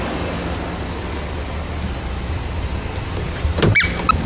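Steady low outdoor rumble, then about four seconds in a click and a short, high squeak that dips slightly in pitch, followed by a fainter squeak, as a Jeep's exterior door handle is pulled.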